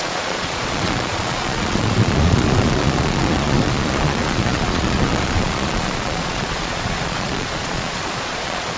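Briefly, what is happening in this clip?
Steady rain with thunder.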